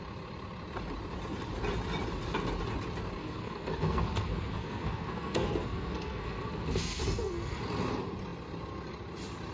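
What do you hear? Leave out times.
Garbage truck fitted with a Curotto Can idling with a steady hum over the engine.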